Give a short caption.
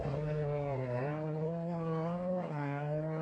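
Stand-up jet ski engine at racing throttle, heard from on board, its pitch repeatedly dipping and climbing again as the throttle is eased and reopened through the turns, over the hiss of water spray.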